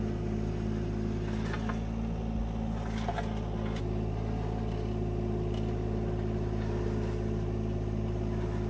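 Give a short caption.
A Yanmar 2-ton mini excavator's diesel engine runs steadily while its steel bucket digs into gravel.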